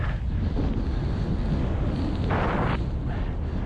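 Wind rumbling on a GoPro's microphone as a snowboard runs fast through deep powder, the board hissing through the snow, with a louder burst of hiss about two and a half seconds in.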